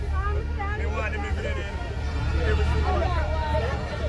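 Crowd chatter: several voices talking over one another, over a steady low rumble.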